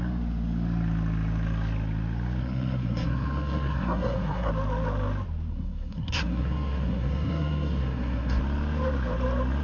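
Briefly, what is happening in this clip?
4x4 minivan's engine revving up and down again and again as it crawls over rock ledges.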